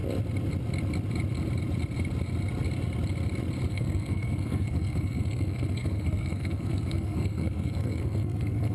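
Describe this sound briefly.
Motorcycle engine running steadily at low parade speed, heard close up from on board the bike.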